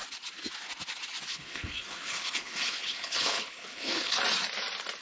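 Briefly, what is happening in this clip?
Blue paper shop towels rustling as a small metal hydraulic pilot-filter housing cup is wiped clean and set down.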